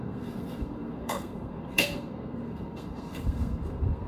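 Metal spoons clinking and scraping against stainless steel bowls and plates while eating, with a few short clinks, the loudest and sharpest about two seconds in.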